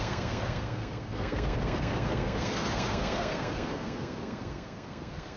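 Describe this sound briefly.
Rushing wind-and-surf noise of a storm at sea.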